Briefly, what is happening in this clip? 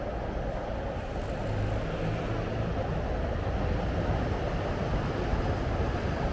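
A passing train.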